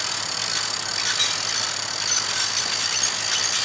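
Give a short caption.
Diesel engines of truck-mounted crane lorries idling steadily, with a steady high-pitched hiss and scattered light clicks over the low engine hum.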